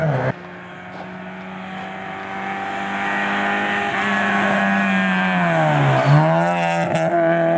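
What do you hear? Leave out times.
Rally car engines revving hard on a stage. The pitch climbs and drops again and again as the cars go through the gears and lift for corners, among them a Škoda Favorit's four-cylinder.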